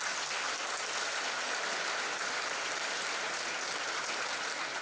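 Audience applauding, starting suddenly and holding steady.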